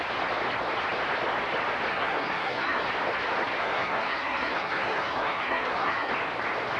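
Audience applauding steadily after a board break.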